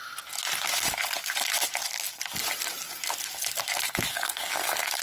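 A bubble mailer being cut open with scissors: irregular crinkling and crackling of the packaging, with scattered small snips.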